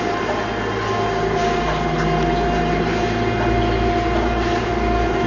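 Okamoto ACC-1224-DX surface grinder running under power: a steady motor hum with a constant high whining tone.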